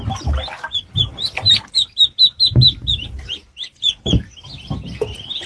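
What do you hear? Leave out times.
Ducklings peeping: long runs of short, high chirps in quick succession.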